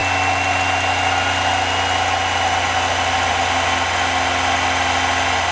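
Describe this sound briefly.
Sapphire HD 5870 graphics card's squirrel-cage blower fan running with a loud whir and several whining tones, one of them creeping up in pitch early on; the fan's bearing is loose and the rotor jiggles from side to side, making it noisy.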